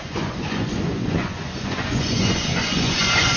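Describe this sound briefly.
Passenger train behind GWR 'Manor' class 4-6-0 No. 7820 Dinmore Manor rolling past.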